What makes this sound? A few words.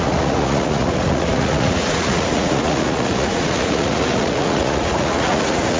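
ocean waves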